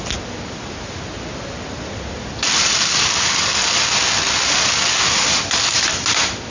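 High-voltage corona discharge from the ionocraft's 50 kV supply: a steady hiss with a thin high-pitched whine switches on about two seconds in as the lifter takes off. A sharp spark crack about six seconds in, after which the hiss cuts out for under a second and comes back. A single click shortly after the start.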